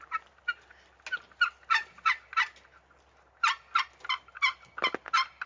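Wooden box turkey call worked by hand, giving two runs of short, sharp yelps with a pause between them, imitating a young turkey.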